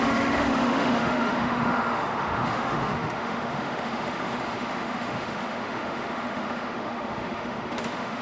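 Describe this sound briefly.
Volvo FL10 fire engine's diesel engine revving in repeated surges while the aerial ladder platform manoeuvres.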